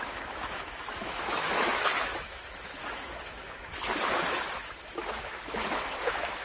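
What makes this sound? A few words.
waves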